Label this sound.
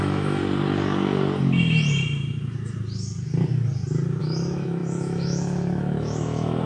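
dove wings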